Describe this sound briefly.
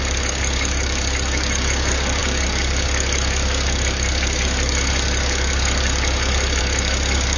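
BMW N54 twin-turbo inline-six idling steadily, its high-pressure direct injectors ticking loudly because the sound-absorbing top engine cover is off. This loudness is normal for this engine and is not a fault.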